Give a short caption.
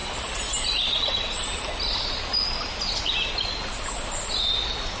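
Small birds chirping on and off in short high calls, over a steady low hum of background noise.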